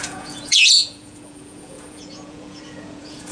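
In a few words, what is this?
lovebird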